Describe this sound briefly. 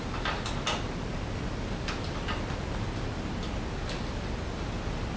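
Scattered light clicks and taps of metal parts being handled as a bicycle saddle and seat post are fitted into the frame, at irregular spacing.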